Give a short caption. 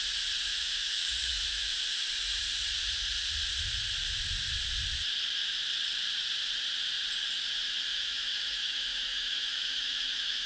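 Steady, unbroken chorus of insects, dense and high-pitched.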